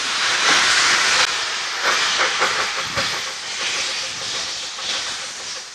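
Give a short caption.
Steam tank locomotive standing at a platform, steam hissing steadily.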